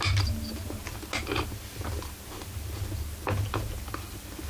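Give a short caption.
Irregular metallic clicks and knocks of a wrench working on the flywheel nut of a Husqvarna 44 chainsaw.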